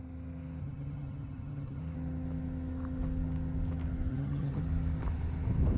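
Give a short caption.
Duramax diesel engine of a wrecker tow truck idling steadily, getting gradually louder.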